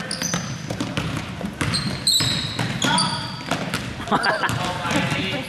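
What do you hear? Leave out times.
A basketball bouncing on a hardwood gym floor during play, under continuous shouting and talking from players and spectators, echoing in a large gym.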